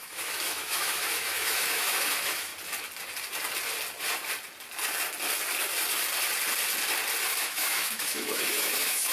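Clear plastic poly bag crinkling and rustling in the hands as it is opened and a folded shirt is pulled out of it, loudest about one and a half seconds in and again near the end.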